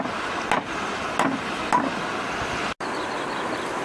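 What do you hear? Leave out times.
A cleaver chopping raw chicken on a wooden chopping block.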